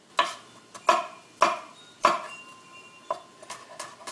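Knife chopping garlic on a cutting board: four heavy chops about half a second apart, then lighter, quicker taps in the second half.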